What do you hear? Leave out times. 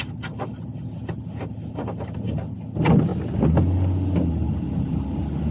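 Car driving: steady low engine and road rumble with a few sharp knocks.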